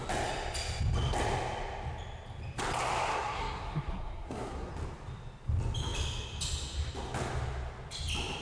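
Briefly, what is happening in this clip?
Squash rally.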